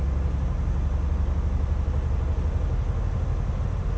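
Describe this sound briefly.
Semi truck's diesel engine pulling steadily as the truck gathers speed.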